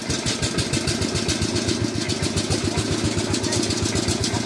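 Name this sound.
tractor engine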